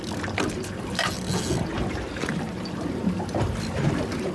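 Water lapping and trickling against a boat's hull, with a single sharp click about a second in.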